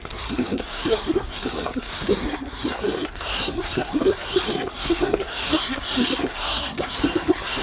wasserorchester, blubber wanne
H2Orchester des Mobilen Musik Museums - Instrument Blubber Wanne - temporärer Standort - VW Autostadt
weitere Informationen unter